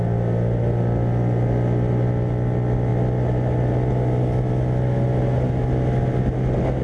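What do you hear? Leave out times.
Motorcycle engine under way.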